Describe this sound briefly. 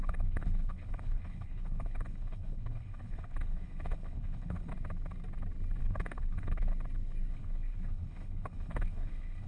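Off-road vehicle driving over a rough dirt track, heard from inside the cabin.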